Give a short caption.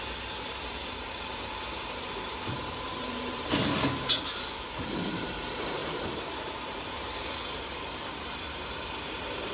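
Double-layer roll forming machine for roof tiles and corrugated roof sheet running with a steady mechanical hum.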